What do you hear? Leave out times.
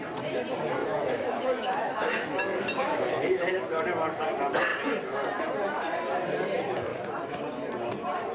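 Many people talking at once: the indistinct chatter of dinner guests in a large room, steady throughout.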